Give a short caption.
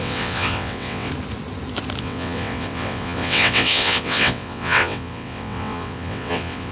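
A flying insect buzzing close by, with a low hum that wavers in pitch.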